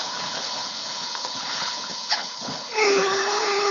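A crying man, quiet at first, then about three seconds in a long, steady, high-pitched whimper.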